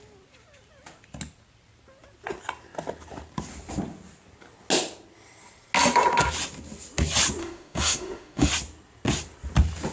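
A run of irregular knocks and taps on a wooden tabletop, starting about two seconds in, loudest near the middle and again near the end.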